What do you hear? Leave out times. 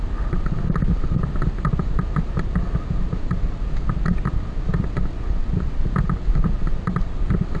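Bicycle rolling over a rough dirt lane, heard through a bike-mounted camera: a steady low rumble from the tyres and wind, with constant irregular rattling clicks as the bike and camera are jolted by the bumps.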